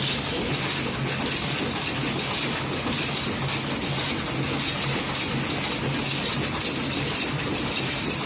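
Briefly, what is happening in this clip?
Wire-fed screw-making machine running at speed: a steady, loud, fast metallic clatter.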